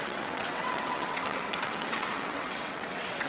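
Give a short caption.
Ice rink ambience during a youth hockey game: a steady rush of noise, with scattered sharp clacks of hockey sticks, puck and skates on the ice.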